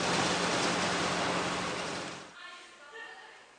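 Steady road and wind noise inside a moving car, with a low engine hum under it, cutting off suddenly about two-thirds of the way through. After it, faint voices echo in a large hall.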